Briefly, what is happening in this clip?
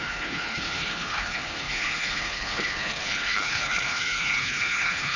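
Electric hair clippers running with a steady buzz while cutting a young man's long hair short.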